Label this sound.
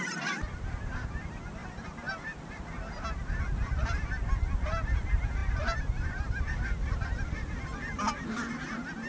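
goose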